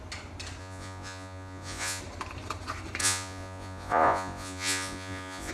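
Dried spices being shaken from small jars into a crock pot: a few short rattling shakes, and one sharp knock about three and a half seconds in as a jar is set down on the counter.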